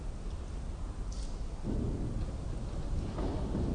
Brussels, Belgium - Discarded VHS tape fluttering in the wind
This old factory is now completely full of discarded junk, including quite a lot of VHS tape, which has in time unwound itself from its containment, and dissipated throughout the building in long, fluttery drifts. Because so much of the glass from the windows is missing inside the derelict building, the wind rips right through the space, shaking all the things in its path; loose panes of glass, heavy doors that hang in their frames, and the VHS tape that has been left lying around.
21 June 2013, 14:30